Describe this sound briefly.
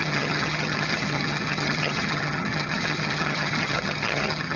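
Steady rushing noise of a moving bicycle ride, with wind buffeting the action camera's microphone over road and traffic noise.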